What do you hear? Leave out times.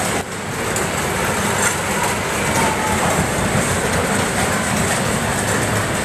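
Electric bumper cars driving on a concrete floor: a steady rattling rumble of wheels and motors, heard from on board one of the cars.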